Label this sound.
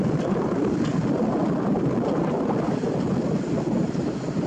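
excavator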